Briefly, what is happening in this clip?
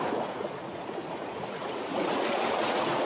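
Sea waves washing, with wind.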